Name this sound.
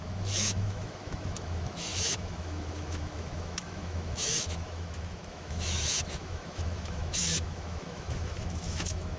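curtain track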